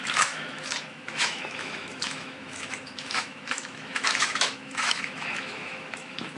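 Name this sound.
eating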